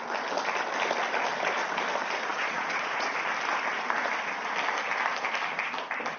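Audience applauding, with the clapping dying away in the last couple of seconds.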